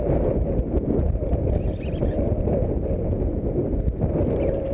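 Wind buffeting the microphone, a steady low noise with no breaks.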